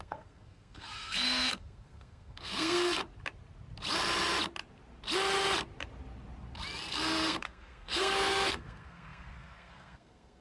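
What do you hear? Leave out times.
Cordless drill-driver driving a screw into wood.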